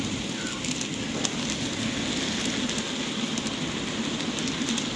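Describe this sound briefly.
N scale model trains running on their track.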